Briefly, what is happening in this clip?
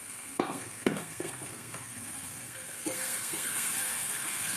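Chopped tomato and green chilli frying in oil in a steel kadhai.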